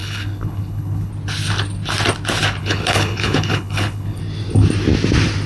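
A cat at a packet of cat treats: a run of sharp crackling clicks, loudest around the middle, then a few soft thumps near the end.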